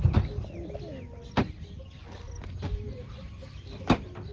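Hand hoe chopping into garden soil: four sharp strikes about a second and a quarter apart, with birds calling in the background.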